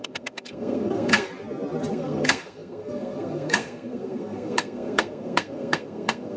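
A hand hammer strikes red-hot rebar on a Hay Budden anvil, forging the hot steel. There are three heavy blows about a second apart, then a steadier run of lighter blows at about three a second.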